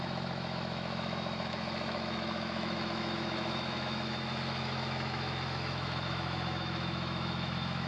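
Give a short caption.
Cummins six-cylinder diesel of a 1999 Ottawa Commando yard truck idling steadily.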